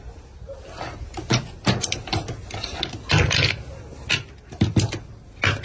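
Irregular light taps and knocks of game pieces being set down and nudged on a wooden tic-tac-toe board, as a raven and a person take turns, with a small cluster of quick taps a little past the middle.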